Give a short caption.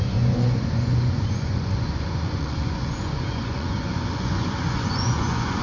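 Road traffic going by.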